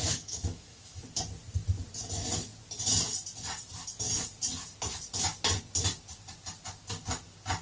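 Wooden spoon scraping and stirring a thick, dried-out cream-and-sugar caramel in a stainless steel saucepan, in quick irregular strokes.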